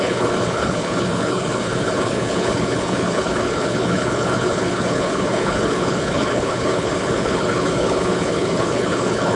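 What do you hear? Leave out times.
RevAir vacuum blow dryer running: a steady rush of air with a motor whine.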